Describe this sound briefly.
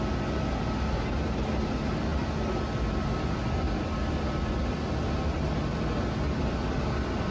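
Steady machine drone of bakery equipment.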